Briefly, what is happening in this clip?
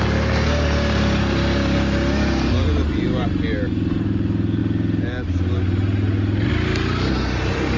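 A vehicle's engine running steadily under load, with a steady whine over it, while driving up a rough dirt track.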